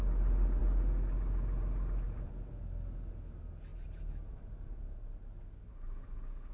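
Truck's diesel engine and drivetrain rumbling low inside the cab as it creeps forward in a queue of lorries. The rumble eases off about two and a half seconds in.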